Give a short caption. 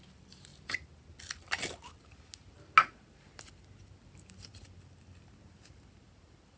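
A plastic slime tub being opened, with a few sharp clicks.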